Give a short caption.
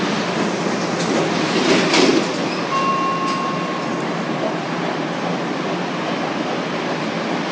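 Cabin noise inside a 1966 MR-63 rubber-tyred Montreal metro car in service: a steady rumble and hum.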